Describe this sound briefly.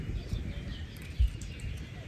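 Birds chirping now and then over a quiet outdoor background with an uneven low rumble, and a few soft clicks of a knife cutting tomatoes held in the hand.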